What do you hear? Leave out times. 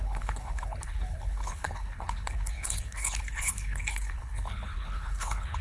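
A young macaque chewing and biting peeled juicy fruit, with irregular small wet clicks and smacks of its mouth over a steady low hum.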